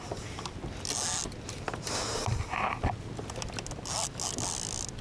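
Fishing reel buzzing in short bursts under the pull of a hooked mahi-mahi, with one sharp click about halfway through.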